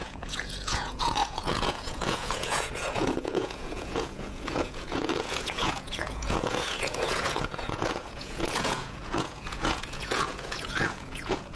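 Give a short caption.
Shaved ice being bitten and chewed, a dense irregular run of crisp crunches.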